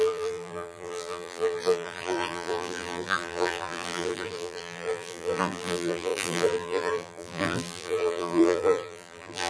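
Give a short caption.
Water splashing at a bathroom sink as a face is rinsed of dried facial-wash foam, with irregular splashes and the tap running.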